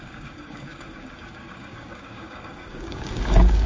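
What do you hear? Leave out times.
Underwater sound through a camera housing: a scuba diver's regulator breathing and bubbling exhalations over a steady rush of water.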